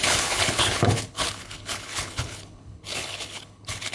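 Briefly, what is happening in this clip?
Plastic cling film crinkling and rustling in irregular crackles as it is pulled, stretched over a metal bowl and pressed down around the rim.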